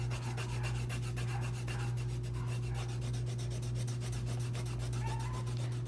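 Coloured pencil shading on paper: quick, even back-and-forth scratching strokes as an area is coloured in.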